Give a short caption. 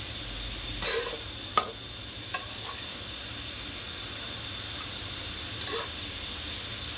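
Pork, tofu and bean sprouts sizzling in a hot wok while being stir-fried, with scattered scrapes and knocks of the spatula against the wok.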